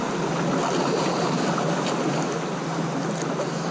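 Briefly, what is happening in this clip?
Sea waves washing against a rocky shore, with wind buffeting the microphone and a few faint clicks.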